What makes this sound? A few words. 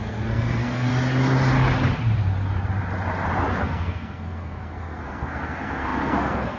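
vehicle convoy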